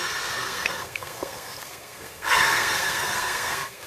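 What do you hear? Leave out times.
Person blowing an Intex air bed up by mouth.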